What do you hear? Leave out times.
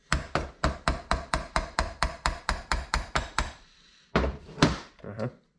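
Hammer tapping on a cast-metal carburetor to knock a stuck part loose. A run of about eight quick taps, a short pause.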